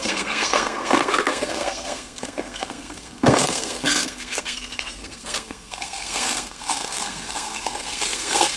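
Bubble wrap rustling and crinkling as small ceramic cups are unwrapped, with light clinks and one sharp, loud click about three seconds in.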